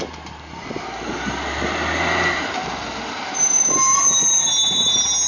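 Peterbilt 348 CNG garbage truck with a McNeilus rear-loader body: a rising rush of engine noise, then from about two-thirds of the way in a loud high-pitched squeal of the brakes as the truck moves off to its next stop.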